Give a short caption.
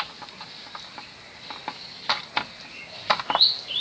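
A hand rubbing beaten egg over a whole raw chicken: wet, sticky clicks and squishes of palm and fingers on the slippery skin.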